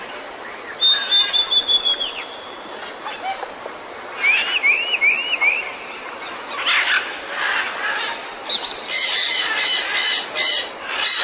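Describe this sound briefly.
Wild birds singing and calling: scattered short chirps, whistles and quick trills.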